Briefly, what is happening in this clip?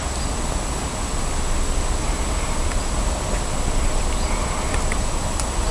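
Outdoor garden ambience: a steady low rumble with a thin constant high whine over it, and a few faint, short high chirps scattered through.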